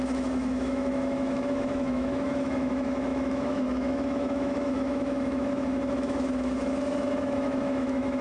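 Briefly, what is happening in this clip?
Bobcat E55 mini excavator running at a steady high throttle, driving a 42-inch Blue Diamond hydraulic rotary brush cutter as it cuts down into brush from above, with a steady, unchanging drone.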